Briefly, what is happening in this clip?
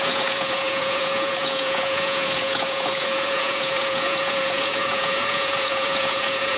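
Parkside PNTSA 20-Li A1 20 V cordless wet/dry vacuum running with a steady motor whine and rushing air. It sucks up damp sand and small pebbles, which crackle through the nozzle.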